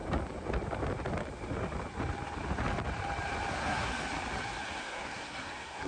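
Rumble and clatter of train wheels on rails, heard from the open door of a moving Indian Railways coach with wind on the microphone, as a WAP7 electric locomotive and its coaches pass on the next track. A faint steady tone comes in after about two seconds and fades again, and the noise slowly dies down toward the end.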